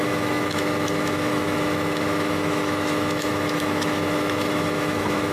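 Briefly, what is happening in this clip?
Steady electrical mains-type hum, with a scattering of faint light clicks from small parts being handled on a plastic project box while a nut is fitted and secured.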